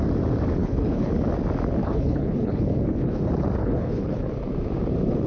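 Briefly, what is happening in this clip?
Wind buffeting the camera microphone at riding speed over the Husqvarna 701's single-cylinder engine running steadily under way on a dirt track.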